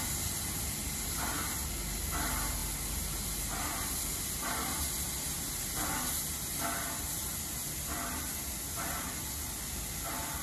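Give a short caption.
Steam hissing steadily from the standing R class steam locomotive R711.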